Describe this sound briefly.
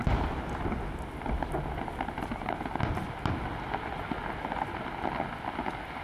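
Aerial firework shells bursting in a rapid irregular string of sharp bangs.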